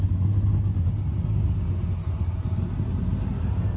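Chevrolet Silverado pickup's engine running at low speed, a steady deep rumble.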